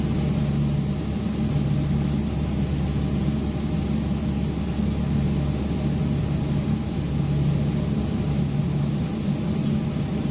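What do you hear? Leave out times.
Automatic furniture spray-painting machine running: a steady, loud mechanical hum with a continuous hiss of the spray gun atomizing lacquer.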